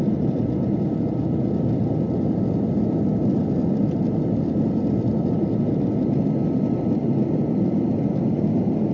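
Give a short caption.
Boeing 777 jet engine and airflow noise heard inside the passenger cabin: a steady, loud, low rumble.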